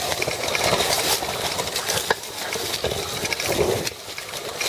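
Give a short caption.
Diamondback Recoil e-bike ridden fast over a rough dirt trail: the frame and steel front fork rattle and knock over the bumps, under a steady rush of wind on the handlebar-mounted camera.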